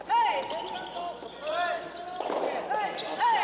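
Athletic shoes squeaking on an indoor court floor: about six short, high, arching squeaks, with a sharp knock about two seconds in.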